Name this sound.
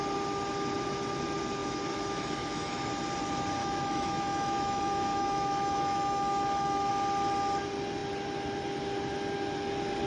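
CNC router spindle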